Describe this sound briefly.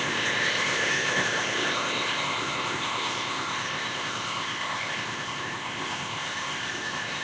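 KitchenAid Artisan stand mixer running at speed, its beater whipping coconut cream in a glass bowl.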